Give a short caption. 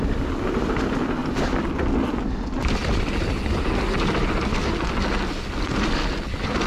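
Mountain bike riding down a muddy, wet trail: a continuous rumble of tyres and wind on the microphone, with scattered knocks and rattles from the bike over rough ground.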